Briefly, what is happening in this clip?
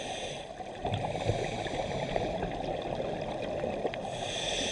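Muffled underwater rumble and gurgle picked up through a dive camera's housing, with three brief bursts of scuba regulator exhaust bubbles.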